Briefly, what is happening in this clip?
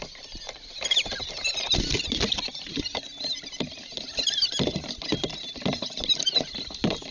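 Water splashing and slapping against a small wooden canoe and a waterproof action camera at the waterline while the boat is paddled, in many quick sharp strokes.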